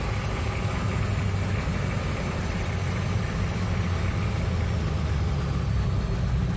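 Hummer M998's V8 diesel engine running steadily with a low rumble as the truck drives along, heard from inside the cab.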